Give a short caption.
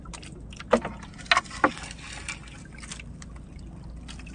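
Water trickling and splashing off a wet fishing net as it is hauled over the side of a small boat.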